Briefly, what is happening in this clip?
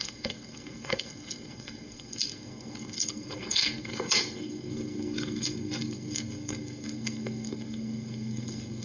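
Close-miked chewing and wet mouth clicks from eating a seafood boil.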